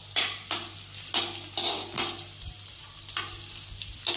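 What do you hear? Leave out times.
Cashews, raisins and melon seeds frying in ghee in a nonstick pan with a faint sizzle.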